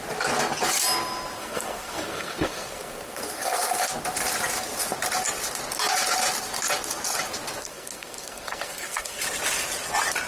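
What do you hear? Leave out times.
Clanks and knocks from a tent-Mark Wood Stove M being fed: its metal door and latch opening and shutting, and split firewood knocking against the firebox as a log is pushed in. The sharp metallic knocks come in clusters, several short runs of them.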